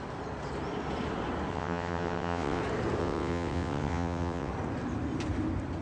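A car driving slowly past at close range, its engine and tyre noise swelling over a few seconds and then easing off, over footsteps on pavement.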